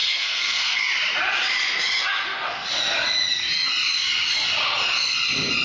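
A mixed flock of parrots, macaws among them, squawking and chattering together without a break, many harsh calls overlapping.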